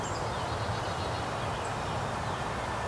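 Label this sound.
ambience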